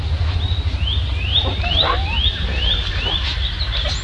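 A steady series of short, high, rising chirps, about three a second, from a calling animal, over a constant low rumble.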